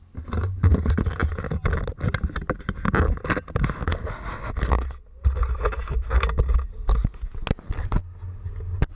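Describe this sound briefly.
Heavy wind buffeting on a camera microphone held outside a moving car: a low rumble with dense crackling.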